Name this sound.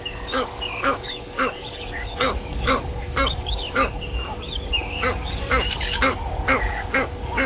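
goose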